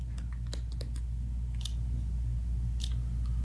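Small, scattered clicks and taps from hands working the plastic DJI OM 5 smartphone gimbal and its reset button as it swings the phone back to its start position, over a steady low hum.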